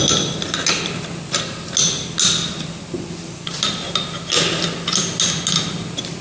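Steel Proctor compaction mould, collar and base-plate clamps clinking and clicking as the mould is seated and clamped together by hand: a string of light, irregular metallic clicks, the loudest at the very start.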